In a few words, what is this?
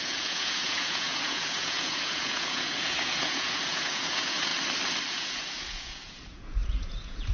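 frying pan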